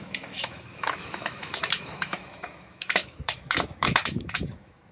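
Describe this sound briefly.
Thin plastic bottle crackling and clicking in the hands as it is squeezed to pour descaling acid onto a washing machine spin drum.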